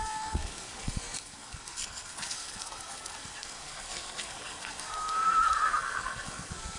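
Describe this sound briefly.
A horse galloping a barrel-racing pattern on arena dirt, its hoofbeats thudding unevenly as it runs and turns.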